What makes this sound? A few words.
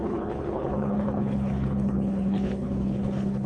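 engine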